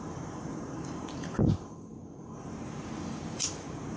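Handling noise at a fly-tying bench over a faint steady hiss: a dull thump a little over a second in, and a short sharp click near the end.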